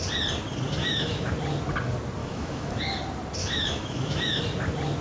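Birdsong: a short phrase of clear whistled notes, each rising and falling, sung twice about three seconds apart over a faint steady background hiss.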